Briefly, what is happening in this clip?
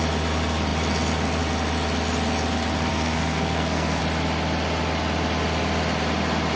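TimberKing 2020 portable bandsaw mill's engine running at a steady speed, with no change in pitch.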